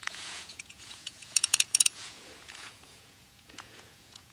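Light knocks of footsteps on lake ice with scattered clicks, and a quick run of sharp metallic clinks about one and a half seconds in.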